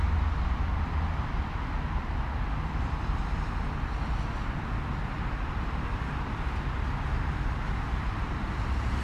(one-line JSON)
{"title": "Parodų g. 2, Vilnius, Lithuania, traffic", "date": "2022-05-28 20:11:00", "latitude": "54.67", "longitude": "25.22", "altitude": "94", "timezone": "Europe/Vilnius"}